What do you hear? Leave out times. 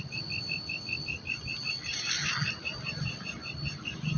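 Night insects chirping.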